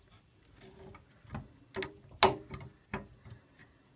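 A string of small clicks and knocks from the AED cabinet's alarm box and plastic backplate being handled and fitted onto the mounting plate, the sharpest click about halfway through.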